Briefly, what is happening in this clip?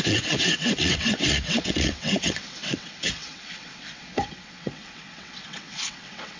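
Hand saw cutting through a plum-wood branch with quick back-and-forth strokes, in two spells.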